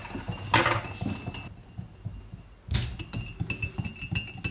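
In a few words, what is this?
whisk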